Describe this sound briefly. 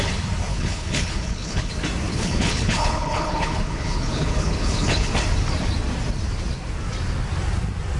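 Train of passenger coaches rolling away over the track: a steady low rumble with wheels clicking over rail joints and several brief wheel squeals.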